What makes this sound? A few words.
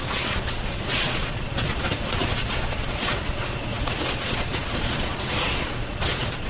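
ribbon rustling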